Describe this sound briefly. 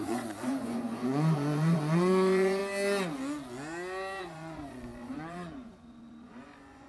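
A radio-controlled model airplane's motor and propeller. The throttle is repeatedly opened and closed, so the pitch keeps rising and falling.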